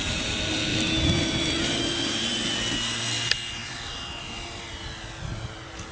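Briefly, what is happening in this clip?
Electric motor and propeller of a radio-controlled Cessna 182 scale model at takeoff power on its takeoff run and climb-out.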